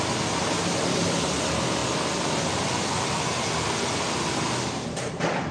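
Handheld hair dryer blowing a steady rush of air while drying hair. It cuts off about five seconds in.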